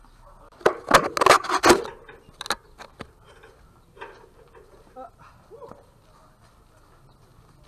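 A quick run of about six sharp, loud knocks close to the microphone, starting about half a second in, followed by a few fainter clicks; faint voices in the background.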